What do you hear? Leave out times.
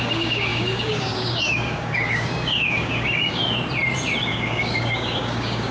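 Several wild songbirds chirping and singing in a mixed chorus: short falling chirps, quick high trills and a few sharp rising-and-falling whistles, scattered throughout. A low steady hum runs underneath.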